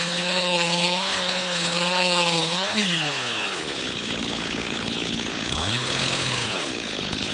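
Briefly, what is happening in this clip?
Stihl chainsaw revving up to full throttle and cutting wood.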